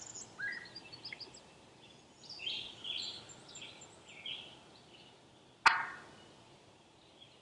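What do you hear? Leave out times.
A wild turkey gobbler gobbling again and again, each gobble a loud rattling burst, with faint high-pitched songbird trills between them.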